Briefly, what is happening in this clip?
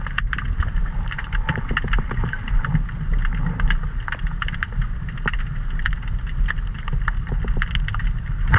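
Underwater sound picked up by a diver's camera: a steady low rumble of water moving past the housing, with a scatter of sharp clicks and crackles.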